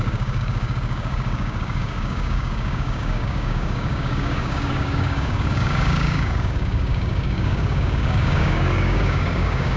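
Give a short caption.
Small motor scooter engine running close by, its pitch rising and falling as it is revved and eased off.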